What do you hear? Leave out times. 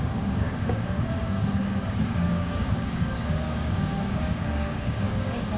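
Steady low rumble of street traffic and outdoor background noise, with faint voices talking in the background.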